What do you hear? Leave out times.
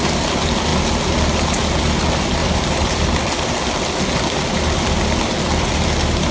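Steady rain falling through tree leaves, an even hiss with a low rumble underneath.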